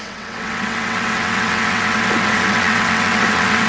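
Steady electrical hum with overtones under a rushing noise that swells from about half a second in, on a remote outdoor interview's audio line; the interviewee puts the noise and breakup on the line down to strong wind.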